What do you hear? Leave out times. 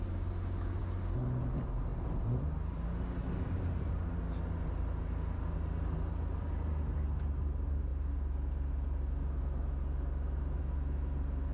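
BMW E36 328is's straight-six engine cruising steadily.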